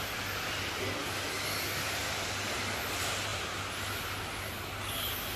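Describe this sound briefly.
Brushless electric 1/10-scale RC touring cars racing: high-pitched motor whines rise and fall again and again as the cars accelerate and pass, over tyre noise and a steady low hum.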